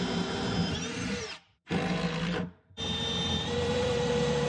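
A cordless drill-driver works through a face-frame clamp's guide into cabinet face frames, running in three bursts: a long one, a short one, then a long one. Its motor whine steps up in speed partway through the last burst and slides down in pitch as each burst stops.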